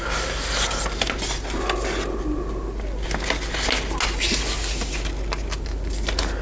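Black paper record sleeves rustling and sliding softly as a grey vinyl disc is handled, with a few sharp clicks, the two loudest close together about three and a half seconds in.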